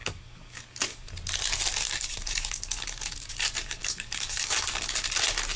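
Plastic wrapper of a Panini Prizm soccer trading-card pack being torn open and crinkled by hand, a dense crackle that starts about a second in after a couple of light clicks.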